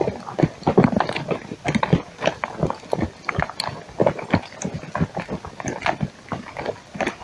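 Horse hooves crunching and scraping on a dry, stony dirt track at a walk: a quick, irregular run of clicks and crunches.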